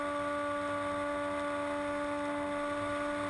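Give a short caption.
Electric motor and propeller of a HobbyKing Bixler RC glider heard from a camera on board in flight, a loud, steady whine held at one pitch at cruise throttle.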